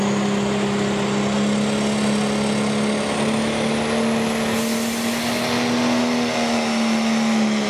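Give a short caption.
Diesel pickup truck pulling a sled at full throttle.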